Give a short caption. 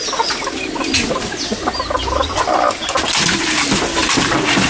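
Birds calling, with repeated low cooing calls and short higher chirps, over scattered sharp clicks and knocks.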